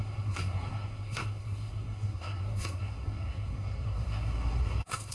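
Kitchen knife slicing fresh ginger into matchsticks on a wooden cutting board: separate sharp knocks as the blade meets the board, two clear ones in the first second and a half, fainter ones after, and a quick pair near the end, over a steady low hum.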